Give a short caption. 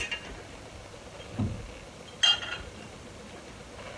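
Crockery and kitchen utensils being handled around a metal cooking pot.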